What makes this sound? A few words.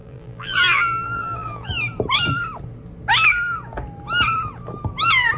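kitten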